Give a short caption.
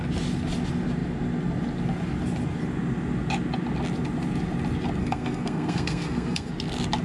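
Hand-tool work on a GFCI outlet.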